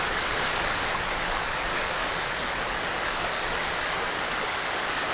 Piyale Paşa, Larnaka, Cyprus - Larnaca Beach Morning
Was recorded by Tascam iM2 with Iphone 4s in the morning by the sea.